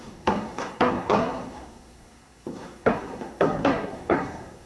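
Chalk tapping and scraping on a chalkboard as a word is written: a quick, uneven string of sharp strokes, each fading fast, with a pause of about a second midway before the strokes resume.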